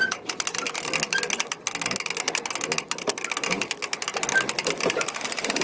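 Hand-cranked longline reel clicking rapidly as it is wound fast, hauling in the last stretch of the longline.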